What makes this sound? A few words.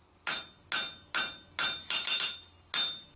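hammer on anvil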